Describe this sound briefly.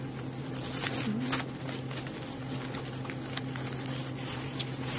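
Sheets of wrapping paper rustling and crinkling in short, irregular rustles as they are handled and laid flat, over a steady low hum.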